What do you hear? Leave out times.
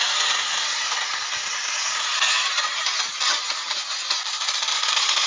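Battery-powered toy steam train running on plastic track: a steady mechanical whirring rattle from its small motor and wheels.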